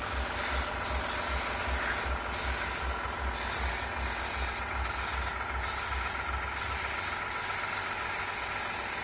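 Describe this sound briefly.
Gravity-feed air spray gun hissing steadily as it sprays polish onto carved wood.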